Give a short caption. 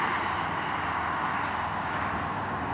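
Steady traffic noise with engines passing close by.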